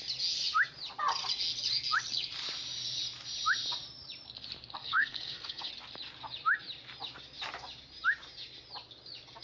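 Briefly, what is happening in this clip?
A bird chirping.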